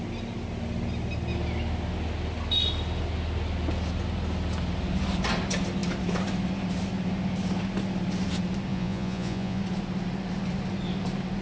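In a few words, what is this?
air inflator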